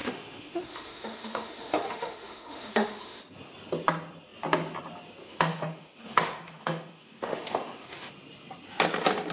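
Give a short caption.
Plastic zip-lock bags of vegetables rustling and crinkling as they are handled and packed into a fridge, with light knocks of plastic boxes and drawers.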